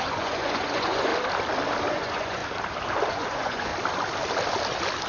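Several people wading through a shallow river, the water swishing and splashing steadily around their legs.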